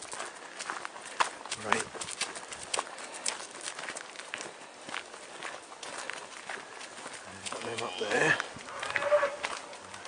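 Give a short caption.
Footsteps crunching on a gravel track.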